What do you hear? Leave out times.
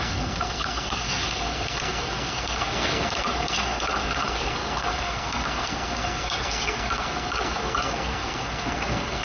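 Food sizzling as it fries in a pan: a steady hiss with many small crackles and pops.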